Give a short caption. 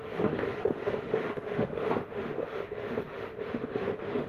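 Washing machine running its wash cycle: a fast, continuous rattling clatter.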